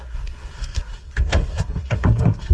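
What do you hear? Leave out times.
White corrugated plastic hose.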